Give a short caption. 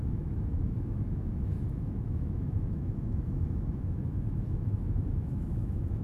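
Airliner cabin noise in flight: a steady low rumble of jet engines and airflow heard from a seat inside the cabin, with the aircraft climbing just after takeoff.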